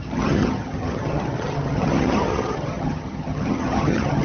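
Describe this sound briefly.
Loud, steady rushing noise of wind buffeting the microphone, with no clear rhythm, drowning out any whoosh of the burning fire poi being spun.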